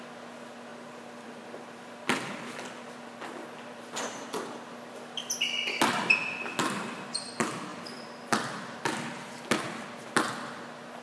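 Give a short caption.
Basketball bouncing on an indoor gym court: a few scattered bounces.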